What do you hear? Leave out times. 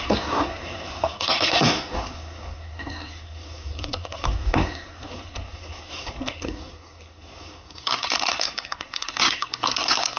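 Plastic packaging of clip-on handlebar parts, a clear plastic case and plastic bags, being handled and crinkled.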